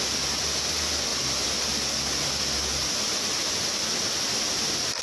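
Steady rush of water pouring over a low-head dam's spillway. A sharp double click about four and a half seconds in is the loudest moment.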